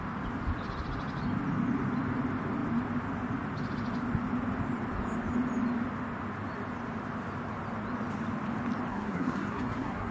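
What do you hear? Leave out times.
Outdoor ambience.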